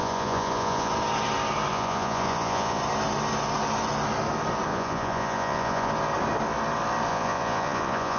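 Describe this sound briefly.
1967 Ski-Doo Olympique's 250 cc single-cylinder two-stroke engine running steadily at trail speed, its pitch drifting slightly up and down.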